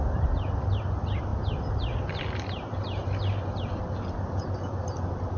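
A bird chirping in quick runs of short falling notes, about three a second, over a low steady rumble.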